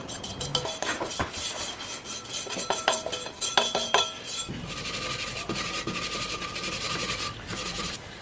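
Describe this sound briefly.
Wire brush scrubbing soot build-up out of the metal burn chamber of a Planar 44D-12 diesel heater, in quick, irregular scraping strokes. There is a lull.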